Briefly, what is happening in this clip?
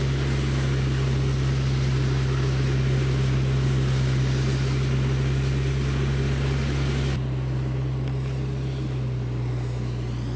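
Super jeep driving over snow.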